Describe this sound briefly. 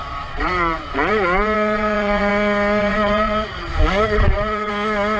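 Jawa 50 Pionýr's 50cc single-cylinder two-stroke engine racing at high revs.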